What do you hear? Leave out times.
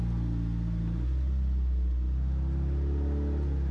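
Toyota 2ZZ-GE inline-four engine of an MR2 Spyder running at low revs while the car is driven slowly, its pitch dipping and rising briefly a few times.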